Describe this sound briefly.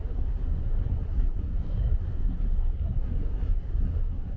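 Steady low rumble of a coach's engine and tyres heard from inside the moving bus on the highway.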